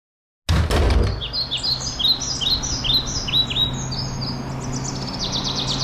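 Silence, then two heavy thumps about half a second in, followed by small birds chirping in a quick series of short falling notes, which turn into a faster, higher trill near the end, over a steady low hum.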